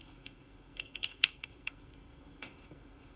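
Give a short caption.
Scattered light metallic clicks and taps of a hex key working the frame screws out of a paintball marker and the parts being handled.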